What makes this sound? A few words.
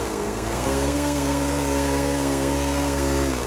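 model aircraft engine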